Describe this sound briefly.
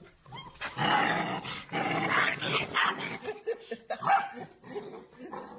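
A litter of two-month-old Central Asian Shepherd puppies barking, yipping and growling as they play.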